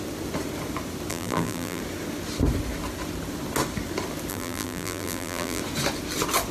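Hands working at a parcel to get it open: a handful of short, sharp clicks and taps, the loudest about three and a half seconds in, with a few lighter ones near the end, over near silence.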